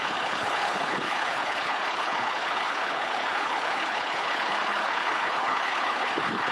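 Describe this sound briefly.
Dutch level-crossing warning bells ringing continuously with a rapid, even electric ring at a steady level, signalling that the barriers are down for an approaching train.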